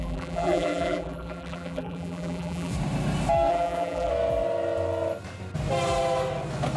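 Norfolk Southern SD60E diesel locomotive sounding its multi-chime air horn for a road crossing: a short blast, then long blasts, the last one a little lower in pitch as the locomotive passes. The diesel engines run under load beneath the horn.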